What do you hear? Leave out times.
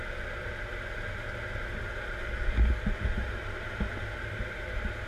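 Caterpillar 140M2 motor grader's diesel engine running steadily, heard from inside the cab while the machine grades dirt. Occasional knocks and bumps come through the rumble.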